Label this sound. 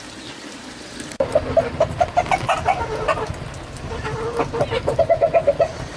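chicken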